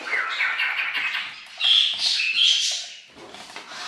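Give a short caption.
Budgerigars chattering and warbling in scratchy, busy runs, with a few short whistled notes and some sharp clicks and knocks among them.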